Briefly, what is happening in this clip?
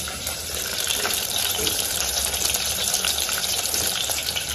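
Split lentils (dal) sizzling as they roast in a small hand-held steel pan over a gas flame: a steady hiss with fine scattered crackles.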